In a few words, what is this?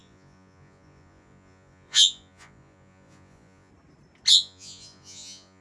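myna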